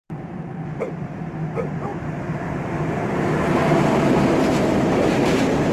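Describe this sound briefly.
Freight train of open-top wagons rolling past close by.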